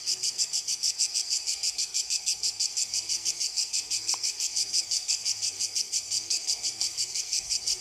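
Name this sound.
insect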